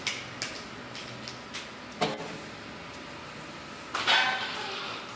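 A few knocks and clatters of household objects being handled and set down on a counter, the loudest clatter, with a short ring, about four and a half seconds in.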